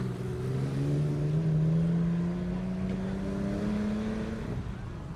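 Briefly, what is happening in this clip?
TVR Tasmin wedge sports car's engine pulling hard under load up a steep hill.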